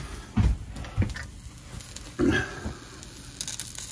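A few short, soft knocks and handling noises from food being put together in a frying pan on the stove, over a quiet background.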